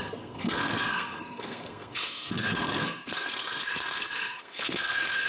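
Small impact wrench run in about five bursts of a second or so each, with a steady whine through each burst, working a rusted exhaust flange bolt.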